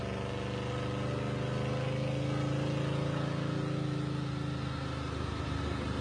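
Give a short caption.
Car engine running on a chassis dynamometer with the driven wheels spinning the rollers.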